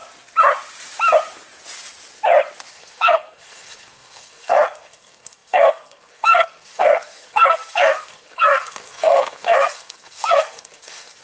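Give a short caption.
Beagle hound baying on a rabbit chase.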